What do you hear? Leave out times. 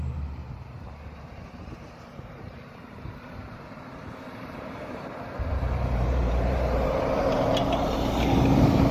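Toyota Land Cruiser's 4.7-litre V8 engine pulling the SUV up a snowy track, its tyres working through the snow.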